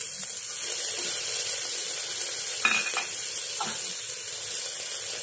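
Onion, mustard seeds, urad dal and freshly added curry leaves sizzling steadily in hot ghee in a pressure cooker. A ladle scrapes against the cooker's base a few times, about two and a half seconds in and again near the end, as it stirs the tempering.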